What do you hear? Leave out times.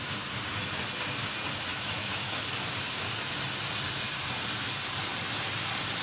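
Märklin H0 model trains running on pressed-steel M-track: a steady, even rushing rattle of metal wheels on the rails.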